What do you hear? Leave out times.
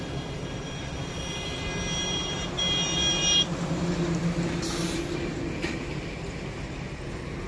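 Highway traffic going by: heavy trucks, buses and cars.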